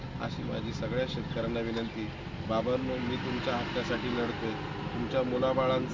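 A man speaking in Marathi, over a steady low rumble.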